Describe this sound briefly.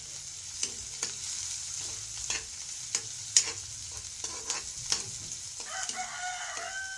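Food sizzling in a steel wok on a gas burner while a metal spatula scrapes and clicks against the pan.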